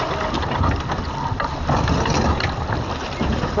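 Wind buffeting the microphone and water rushing past the hull of a T-10 sailboat under way, with several sharp clicks and knocks of deck hardware as the crew takes the spinnaker down.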